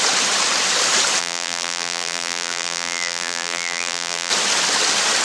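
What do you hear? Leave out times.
Steady rushing water of a waterfall.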